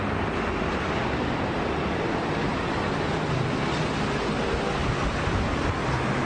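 Road traffic: box trucks driving past close by, steady engine and tyre noise.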